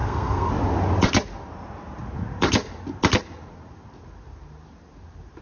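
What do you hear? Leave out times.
Nail gun firing nails into wood boards.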